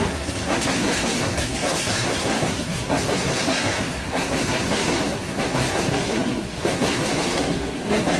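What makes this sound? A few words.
freight train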